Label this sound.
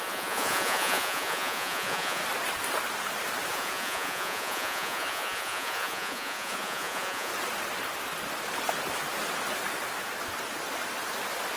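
ocean waves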